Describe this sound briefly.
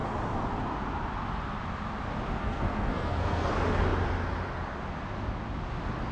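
Road traffic passing a moving bicycle: several cars go by one after another, each a rise and fall of tyre and engine noise, over a steady low rumble of wind on the camera microphone.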